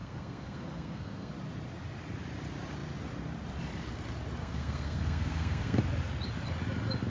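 Steady low rumble of road traffic, growing louder about five seconds in, with a brief knock about six seconds in.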